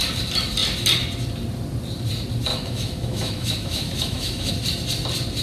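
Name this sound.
paintbrush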